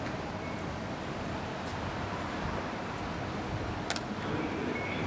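Steady background noise of an MRT station with a train standing at the platform. A sharp click comes about three and a half seconds in as the fare gate's flaps swing open, and there are a couple of faint short beeps from the gates.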